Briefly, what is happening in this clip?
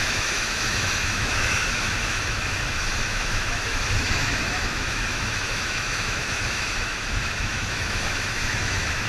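Whitewater river rapids: a steady rush of churning water around an inflatable raft, with a low rumble underneath.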